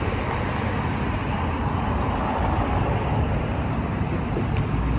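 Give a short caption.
Outdoor road-traffic noise, an even hiss of distant vehicles.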